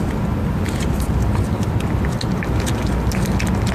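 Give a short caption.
A cat licking and chewing a paste-like cat treat from a plastic pouch.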